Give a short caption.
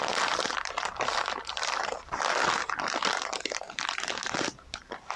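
Plastic wrapping of a pack of cotton pads being squeezed and crinkled in the hands.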